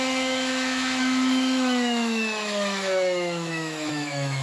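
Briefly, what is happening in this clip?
Skil plunge router running at a steady whine while routing out a recess.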